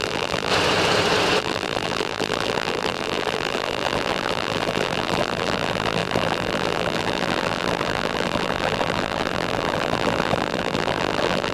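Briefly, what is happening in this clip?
Ship's main diesel engines running, a loud, steady engine-room din with a fast, even low pulse and a faint high whine.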